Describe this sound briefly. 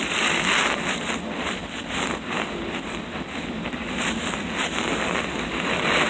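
Rustling handling noise: a flannel sleeve and hand rubbing over the phone's microphone in short, irregular scratches.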